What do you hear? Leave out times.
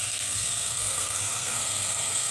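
Minced meat and chopped vegetables sizzling steadily as they fry in a steel pot on the hob.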